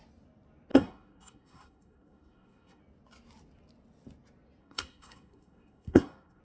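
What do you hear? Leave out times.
Irregular sharp knocks and scrapes of a plastic bowl scraper against a ceramic mixing bowl as sourdough dough is worked by hand, a few of them much louder than the rest.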